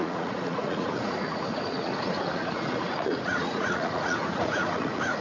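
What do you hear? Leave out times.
Boat outboard motors idling with churning water, a steady mechanical rumble.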